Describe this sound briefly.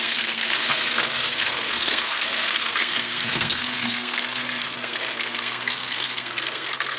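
Shark upright vacuum cleaner running over carpet, its motor giving a steady tone under a dense clicking crunch as bits of debris are sucked up through the nozzle.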